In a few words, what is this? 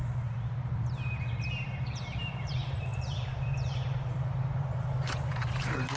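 bird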